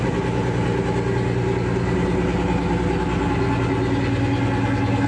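A boat's main marine diesel engine idling steadily at an even, unchanging speed, running perfectly.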